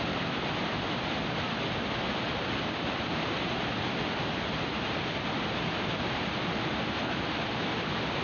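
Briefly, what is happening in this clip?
Waterfall and the stream below it rushing: a loud, steady hiss of falling and flowing water.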